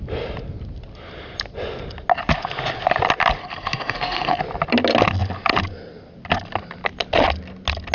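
Handling noise from a camera being moved and set down: rubbing against the microphone and, from about two seconds in, a run of sharp clicks and knocks.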